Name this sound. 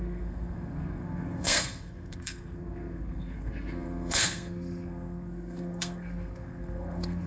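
air pistol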